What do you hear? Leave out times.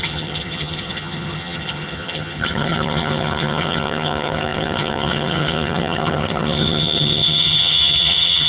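Scuba diver breathing through a regulator underwater.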